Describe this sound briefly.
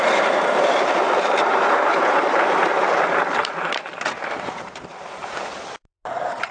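Skateboard wheels rolling over concrete and asphalt, with many sharp pops and clacks as the board is snapped and landed. The sound cuts off abruptly several times where separate clips are spliced together.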